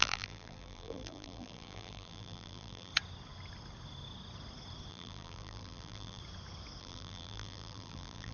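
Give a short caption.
Dusk ambience at a pond: a steady high-pitched drone of insects over a low rumble.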